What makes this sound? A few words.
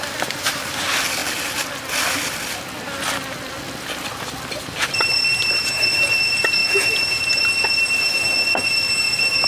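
insect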